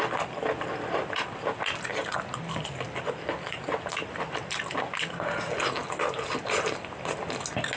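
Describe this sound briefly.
Close-miked eating of chicken curry and rice by hand: chewing and wet mouth sounds, with the squelch of fingers mixing rice into gravy and many sharp clicks throughout.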